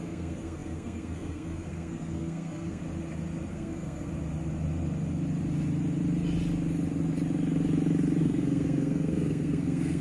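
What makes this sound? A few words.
truck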